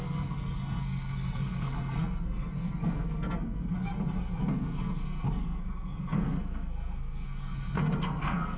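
Garbage truck's engine running steadily, with a few knocks and clatters from the hopper, the loudest about five and a half and seven and a half seconds in.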